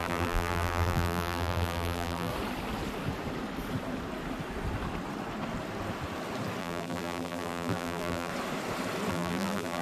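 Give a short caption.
Shallow stream of grey volcanic hot-spring runoff running over rocks.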